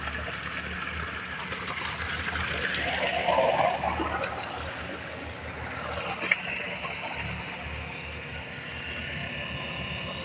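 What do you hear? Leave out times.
Water gushing steadily from a solar DC tube well's 3-inch delivery pipe into a concrete tank, at a pressure the owner calls fine, with a low steady hum beneath.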